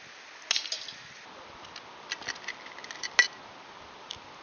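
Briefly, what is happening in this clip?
Air-rifle pellets being taken from a metal tin and pushed into a small plastic rotary magazine: scattered small clicks and metallic clinks, some in quick clusters.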